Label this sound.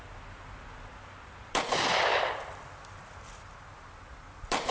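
handgun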